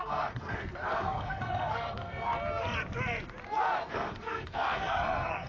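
Many voices shouting and yelling at once in a loud group cheer.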